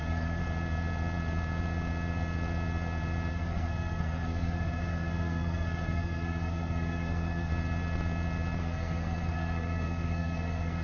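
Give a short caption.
Steady, loud helicopter cabin drone: a low hum with several high, steady whining tones above it, unchanging throughout.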